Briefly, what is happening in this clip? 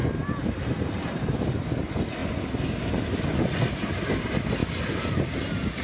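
Airbus A380 airliner on final approach, its four Rolls-Royce Trent 900 turbofans at approach power.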